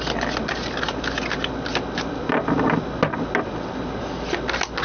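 A deck of Sacred Geometry Activations oracle cards being shuffled by hand: a continual run of quick card clicks and flutters, with one sharper snap a little past halfway.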